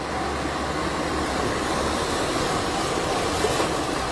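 Steady rush and churn of floodwater as a car drives through a flooded street, pushing a wake; an even wash of water noise with a faint low rumble underneath in the first couple of seconds.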